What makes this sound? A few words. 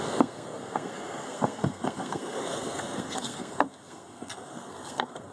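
wind and surf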